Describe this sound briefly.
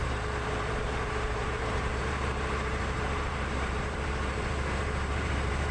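Underbody noise of a 1999 GMC 3500 pickup driving at road speed.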